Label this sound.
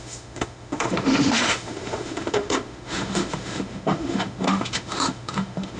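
humidifier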